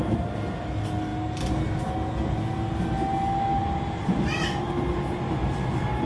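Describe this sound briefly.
Tokyo Metro 16000 series electric train running.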